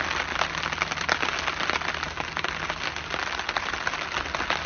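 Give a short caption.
Rain pattering steadily on a tarp overhead.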